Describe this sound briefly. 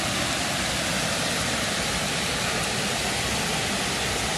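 River water pouring over a breach in an earthen bank as a small waterfall: a loud, steady rush of falling water.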